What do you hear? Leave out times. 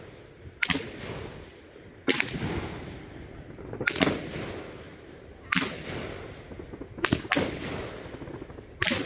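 Raccoon City fireworks cake firing a steady string of aerial shots.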